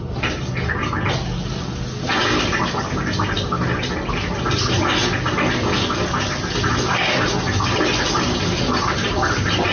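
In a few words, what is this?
bathtub water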